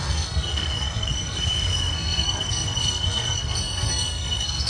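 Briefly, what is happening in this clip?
Container freight train's wagons rolling past with a steady low rumble. High-pitched squealing from the running gear comes and goes over it.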